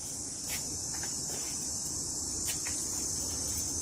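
A steady, high-pitched chorus of insects buzzing without a break.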